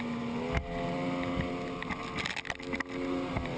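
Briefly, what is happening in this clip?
Yamaha outboard motor running hard at close range, its pitch rising and falling as throttle and load change, over the hiss of the prop wash and spray. A few sharp thumps cut through.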